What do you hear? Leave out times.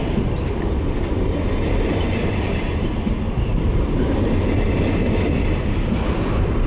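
Freight wagons of a pulp train rolling past at close range: steady rumble of steel wheels on rail, with wheel squeal and repeated clicking over the rail joints.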